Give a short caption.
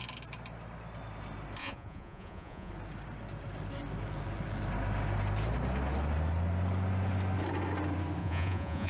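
Case IH 1455 XL tractor's six-cylinder diesel engine working while pulling a mounted reversible plough.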